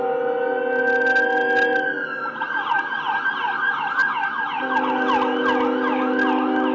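An emergency vehicle's siren wails, then switches to a rapid yelp about two and a half seconds in. Under it a deep multi-note horn chord sounds in two long blasts.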